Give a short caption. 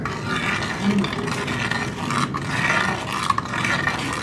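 Steel spoon scraping and clinking against the inside of an unglazed clay pot as milk with a spoonful of curd is stirred.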